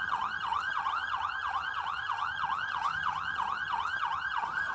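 Fire engine's siren on a fast yelp: a rising sweep repeated about three and a half times a second, cutting off near the end.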